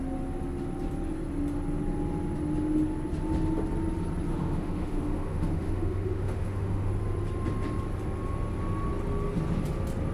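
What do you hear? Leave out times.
JR 107 series resistance-controlled electric train running, heard from inside the car: a steady rumble with the traction motors' whine rising slowly in pitch as the train gathers speed.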